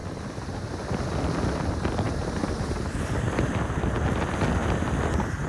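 Wind buffeting the microphone over the road noise of a car driving on a wet highway.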